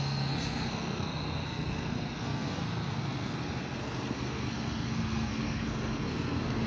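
Scania semi-truck's diesel engine idling steadily, a low even hum.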